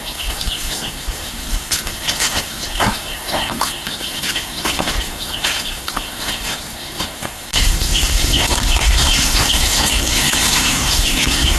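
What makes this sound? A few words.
outdoor ambience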